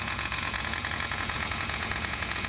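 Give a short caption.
Top Fuel Harley drag bike's nitro-burning V-twin engine running at idle through its open pipes, loud and steady, heard from the rider's helmet.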